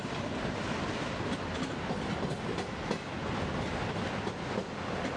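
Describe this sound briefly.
Autorack freight cars rolling past, their steel wheels clattering over rail joints in a steady rumble with frequent sharp clicks.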